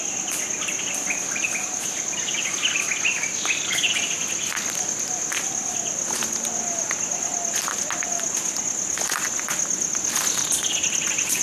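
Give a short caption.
Steady high-pitched drone of an insect chorus.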